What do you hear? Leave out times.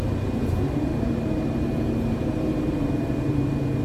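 Inside a 2003 Mercedes-Benz Citaro G articulated city bus under way: its OM 906 hLA six-cylinder diesel runs steadily, its pitch rising and falling several times with a faint steady high whine over it.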